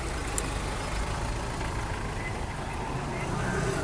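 Steady low rumble of a motor vehicle, even throughout.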